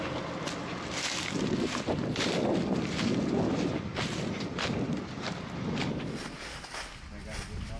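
Footsteps crunching over dry corn stubble, a scatter of sharp crackling snaps at irregular intervals, over low wind and faint distant voices.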